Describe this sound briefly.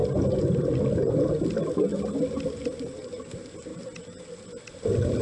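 Underwater recording of a scuba diver's regulator and exhaled bubbles, rushing and gurgling in surges.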